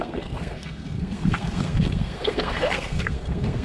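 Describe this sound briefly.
Water and wind noise around an inflatable kayak on open water.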